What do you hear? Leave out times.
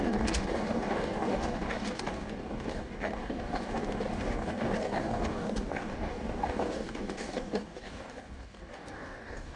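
Enduro mountain bike riding down a loose, rocky dirt singletrack: tyres crunching over dirt and stones, with the bike rattling in short clicks and knocks.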